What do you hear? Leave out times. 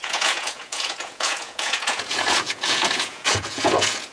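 Plastic tarp sheeting crinkling and rustling as it is handled, in irregular crackly bursts.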